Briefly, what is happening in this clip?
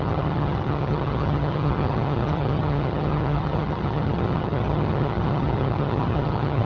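Swiss S-Bahn commuter train running steadily, a continuous rumble of wheels on rail heard from inside the carriage.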